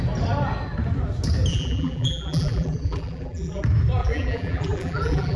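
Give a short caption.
Basketball being dribbled on a hardwood gym floor, its repeated bounces echoing in the hall, under indistinct voices of players and spectators.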